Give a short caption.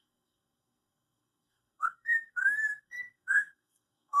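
African grey parrot whistling.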